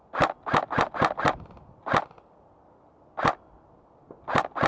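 Airsoft G36 electric rifle with blowback firing single shots: a quick run of five at about four shots a second, two spaced-out shots, then two more in quick succession near the end.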